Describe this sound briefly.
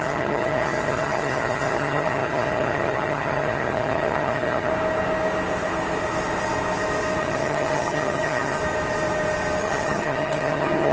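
Running noise aboard a Kintetsu 2610 series motor car. The traction motor and gear whine is steady and drifts slowly lower in pitch.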